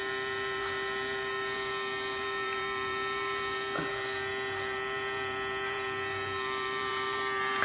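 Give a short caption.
Navage nasal irrigator's motorized suction pump running with a steady hum while it draws saline through the nose into its reservoir.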